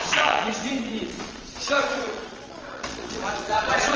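Voices calling out in a large, echoing sports hall, with one sharp thud about three seconds in.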